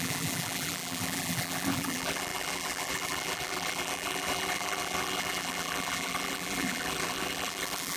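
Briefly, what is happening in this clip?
HCC 150A aluminium-chip briquetting press running: a steady mechanical hum and whir with a couple of steady tones.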